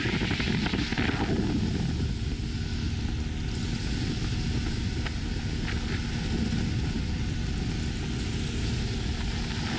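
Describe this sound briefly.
Motorboat running at speed: a steady loud rush of wind on the microphone over the engine's drone.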